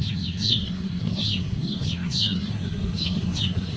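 Birds chirping in the trees: quick, repeated short chirps that drop in pitch, several a second, over a steady low hum.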